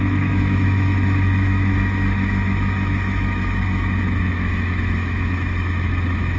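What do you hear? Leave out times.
Paramotor engine running steadily in flight.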